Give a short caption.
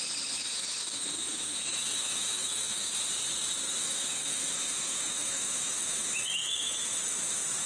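Steady, high-pitched insect chorus of a tropical rainforest.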